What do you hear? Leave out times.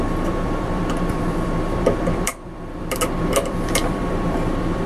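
Scattered light clicks and taps of a plastic cooling fan and its metal retaining clip being worked onto an electric motor shaft by hand.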